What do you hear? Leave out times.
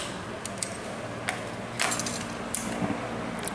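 Small clicks and rustles of hands fitting a cable onto the carburettor of a Honda GX35 four-stroke engine: sharp ticks of plastic and metal parts.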